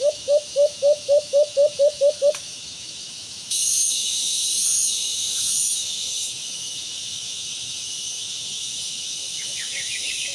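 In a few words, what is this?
dove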